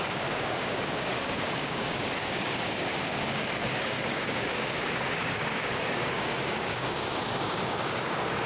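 Steady rush of water pouring and flowing over rocks at Gandahati waterfall on the Mahendratanaya River, an even hiss with no breaks or changes.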